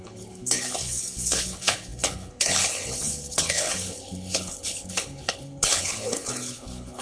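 A spatula stirring and scraping boiled tomatoes and sugar around a cooking pan, in repeated strokes of a second or two, with sharp knocks of the spatula against the pan.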